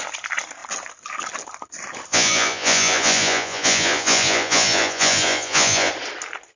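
A shotgun fires a rapid string of shots, about two a second for roughly four seconds, starting about two seconds in. Before that, footsteps crunch on gravel.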